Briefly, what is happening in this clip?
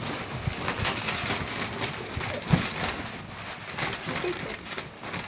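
Plastic bin bags and wrapping paper rustling and crinkling as a Siberian husky noses through them.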